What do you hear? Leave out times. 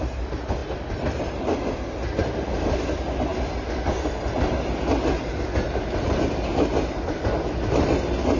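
Passenger coaches of a diesel-hauled train rolling past at speed. Their wheels clatter over the rails in a repeated clickety-clack over a steady rumble.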